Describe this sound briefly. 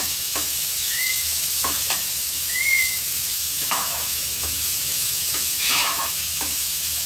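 Sliced onions sizzling in hot oil in a steel kadhai while being fried toward light brown. A perforated metal spatula stirs them, scraping and knocking against the pan again and again over the steady sizzle.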